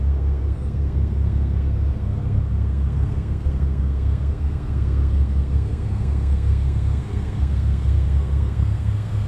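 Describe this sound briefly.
Sonex light aircraft's piston engine droning in flight overhead.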